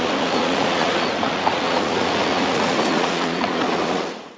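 Roadside traffic noise with wind, a steady rush of passing cars, fading out near the end.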